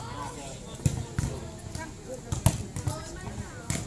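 Volleyballs being hit and landing: about four sharp thuds, the loudest a little over halfway through, over the chatter and shouts of children.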